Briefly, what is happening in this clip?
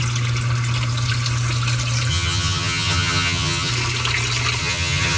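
Sump pump running with a steady hum as water churns and drains down the pit.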